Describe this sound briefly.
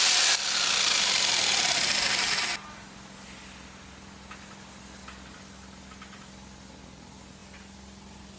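Chainsaws cutting wood.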